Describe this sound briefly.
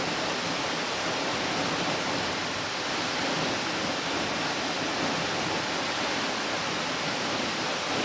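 Waterfall falling into a rock pool: a steady, even rush of water.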